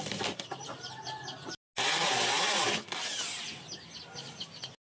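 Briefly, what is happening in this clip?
Electric drill driving wood screws through wooden knife-handle scales in short runs, with chickens clucking in the background between them.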